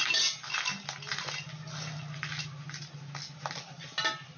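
Stainless-steel mixer-grinder jar being handled and knocked against hard surfaces: a string of metallic clinks and knocks with a short ring, the loudest just under half a second in. A steady low hum runs underneath.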